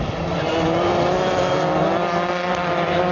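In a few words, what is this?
race car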